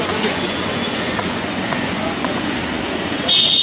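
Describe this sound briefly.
Busy city street ambience.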